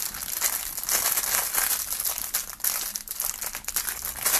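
Clear plastic wrapping crinkling and crackling as fingers peel it off a small case, in a continuous run of small crackles.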